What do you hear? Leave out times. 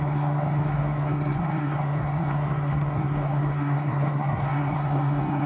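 Car AM radio hissing with static and a few faint crackles, the crackles coming from lightning discharges.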